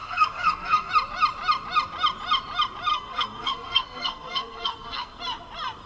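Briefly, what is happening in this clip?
A large gull giving its long call: a couple of drawn-out opening notes.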